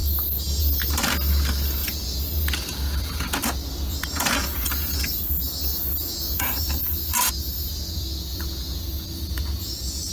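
Clicks of a Yamaha CDX-10 CD player's front-panel tactile switch being pressed, with the disc tray mechanism moving out and back in; the replacement switch responds well. The loudest is one sharp click about two thirds of the way through.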